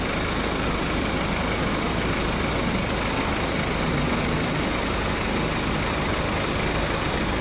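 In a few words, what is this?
vehicle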